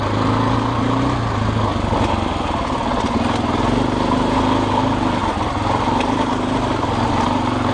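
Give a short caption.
Husqvarna dirt bike's engine running on a trail ride, its note stepping up and down with the throttle.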